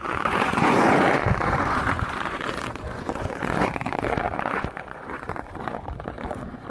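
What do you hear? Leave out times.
Hockey skates scraping and carving over lake ice.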